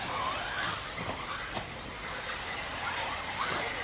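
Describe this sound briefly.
Several 1/8-scale off-road RC buggies racing, their motors whining up and down in pitch as they speed up and slow down through the corners.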